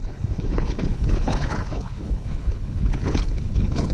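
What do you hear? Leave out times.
Wind buffeting the microphone of a camera on a mountain bike riding down a dirt forest singletrack.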